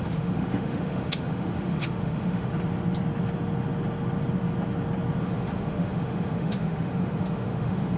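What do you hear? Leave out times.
Crab shells being cracked and picked apart by hand while eating, heard as scattered sharp clicks and cracks over a steady low room hum.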